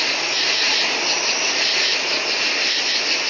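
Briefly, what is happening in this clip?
Night chorus of crickets and katydids: many insects calling at once in a dense, steady, pulsing trill.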